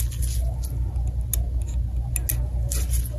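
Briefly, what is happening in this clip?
Small, sharp clicks and scratches of metal tweezers against the iPhone XS's internal metal bracket as it is worked loose from over the connectors, a few scattered ticks, over a steady low hum.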